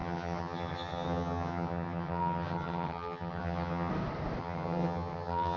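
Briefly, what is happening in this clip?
Go-kart running at speed, heard from the driver's seat, its motor pitch rising and falling with speed through the corners.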